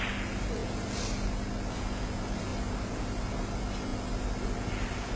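Steady hiss and low hum of a snooker arena's background on the broadcast, with a few faint, brief sounds now and then.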